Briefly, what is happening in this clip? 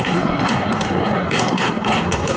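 Soaked urad dal scraped by hand from a stainless steel colander into a steel mixer jar: faint, irregular small ticks and clicks of damp lentils and metal.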